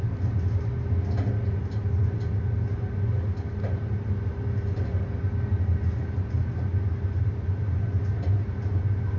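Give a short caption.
Steady low rumble and hum of a passenger train heard from inside the carriage as it rolls slowly over the tracks.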